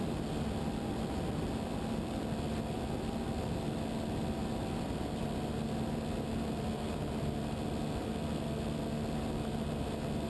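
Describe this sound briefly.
The engine and propeller of a 60% scale RC Piper Cub running steadily in flight, heard close up from a camera mounted on the aircraft.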